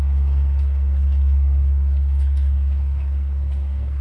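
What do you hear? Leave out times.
Low rumble of wind buffeting the microphone, dipping away briefly a few times.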